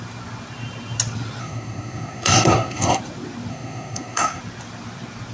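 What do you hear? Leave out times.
Metal spoon clinking against the glass blender bowl and a plastic tub while scooping blended tomato: a handful of short, sharp taps at uneven intervals.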